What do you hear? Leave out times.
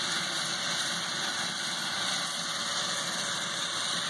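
Ride-on mower engine running steadily as it cuts grass, growing a little fainter as it moves away.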